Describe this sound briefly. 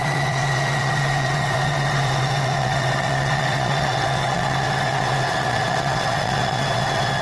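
The Tupolev Tu-134's rear-mounted Soloviev D-30 turbofans, heard inside the cabin, running with a steady high whine over a broad rush.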